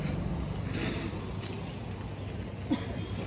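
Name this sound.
tractor engine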